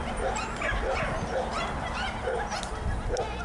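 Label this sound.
dog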